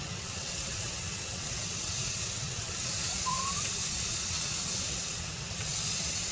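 Outdoor forest ambience: a steady high hiss that swells and fades twice, a low rumble underneath, and one short rising whistle-like call about three seconds in.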